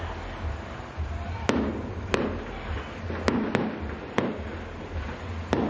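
Aerial fireworks exploding overhead: sharp bangs at irregular intervals, about seven of them from one and a half seconds in, each trailing off in an echo, over a steady low rumble.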